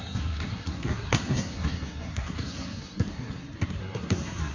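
Basketball bouncing on a hardwood gym floor during play, a string of irregular dribbles and thuds.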